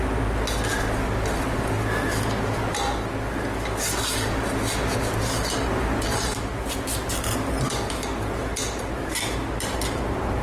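A long screwdriver scraping and clinking against metal inside a moped's wheel hub as it prods at the spacer sleeve between the wheel bearings: irregular sharp metallic clicks and short scrapes.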